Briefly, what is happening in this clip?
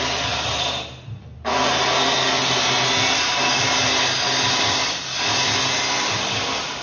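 Angle grinder with a cut-off disc cutting steel, the steady cutting noise breaking off briefly a few times.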